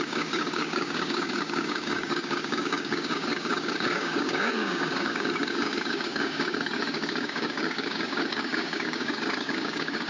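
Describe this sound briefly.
Miniature 100 cc aluminium-block Challenger flathead V8 model engine running on gasoline, idling steadily.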